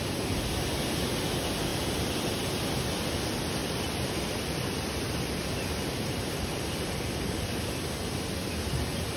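Steady rush of water from the river and waterfall, a constant even hiss with no breaks.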